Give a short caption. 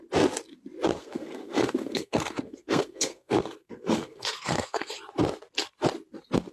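A person chewing and crunching chunks of frozen shaved ice dusted with matcha powder: a rapid, irregular run of crisp crunches with a few short pauses.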